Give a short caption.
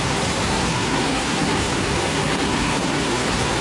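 Muddy floodwater of a storm-swollen river rushing through the arches of a stone bridge.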